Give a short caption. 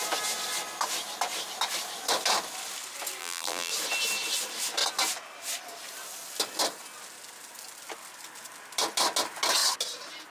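Egg fried rice sizzling in a wok over a gas burner while a metal ladle clanks and scrapes against the wok as the rice is tossed and stirred.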